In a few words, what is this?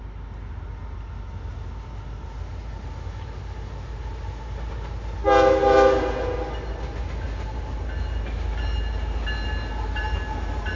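freight train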